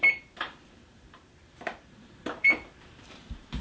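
Oven control-panel keypad beeping twice, a short high beep each time a button is pressed to set the bake temperature, with a few light knocks between.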